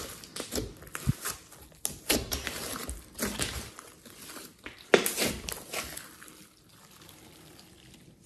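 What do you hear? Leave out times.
Hands kneading, pressing and stretching a large mass of glossy slime mixed with clay and foam, making irregular sticky crackles and small pops as air pockets squish and burst.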